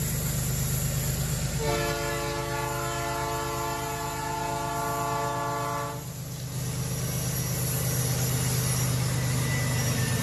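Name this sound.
train locomotive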